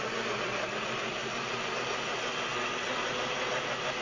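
Countertop blender running steadily, its motor and blades puréeing chunks of watermelon and vegetables into a smooth liquid.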